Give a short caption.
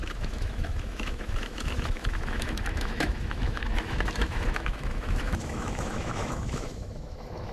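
Trek Roscoe 8 hardtail mountain bike ridden fast over a dirt singletrack: tyres crunching over leaves and roots, with frequent rattles and knocks from the bike as it bumps along. Wind on the camera microphone adds a steady low rumble.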